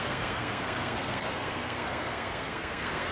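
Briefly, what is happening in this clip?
Road traffic noise.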